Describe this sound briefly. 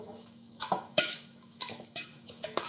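A steel spoon scraping and knocking against a steel bowl as marinated chicken is tipped out into a non-stick pot, in a run of irregular clinks and scrapes over a faint steady hum.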